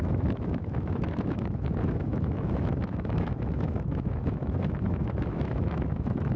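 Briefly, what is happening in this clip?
Wind buffeting the microphone of a camera riding on a vehicle moving at highway speed, a loud, steady rumbling flutter with road noise beneath it.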